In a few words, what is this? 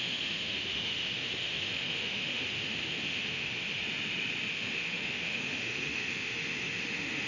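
bengal flare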